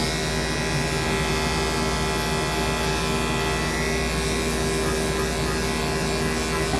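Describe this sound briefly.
Corded electric dog-grooming clippers running steadily, clipping a long-haired dachshund's coat on the legs and paws.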